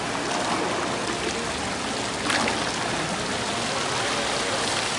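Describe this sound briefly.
Indoor fountain's water jets splashing steadily into the pool.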